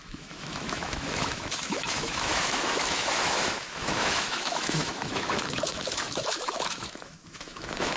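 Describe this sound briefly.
Water splashing and sloshing in irregular bursts as a hooked trout is played at the surface and scooped into a landing net.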